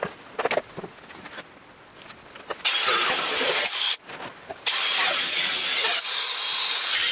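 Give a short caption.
Cordless angle grinder cutting into the rusted sheet steel of a VW Beetle's rear wheel arch, running in stretches.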